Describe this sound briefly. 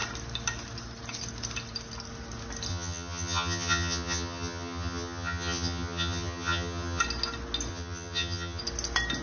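Peeled hard-boiled eggs sizzling in hot oil in a frying pan, a dense crackle of spattering oil, with a spatula knocking against the pan as the browned eggs are lifted out.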